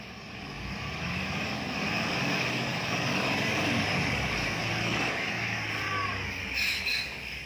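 Box truck engine labouring under load on a steep climb, its revs rising and wavering as it fails to pull the truck up the grade. Two short sharp hisses come near the end.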